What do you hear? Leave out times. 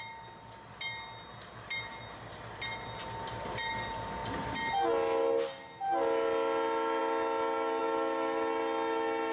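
Diesel locomotive air horn blowing for a grade crossing.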